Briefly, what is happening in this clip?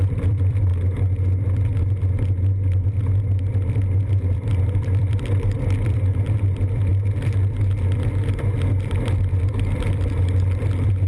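Loud, steady low rumble from a bicycle riding on wet pavement in rain, picked up by a seat-post-mounted GoPro Hero 2 through its lens cover: wind, tyre and frame vibration.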